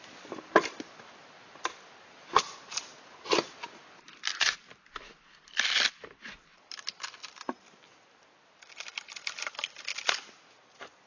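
A mallet striking a splitting blade set into dry oak to cleave roof shingles: about half a dozen sharp, irregularly spaced knocks, then a quick run of small crackles near the end.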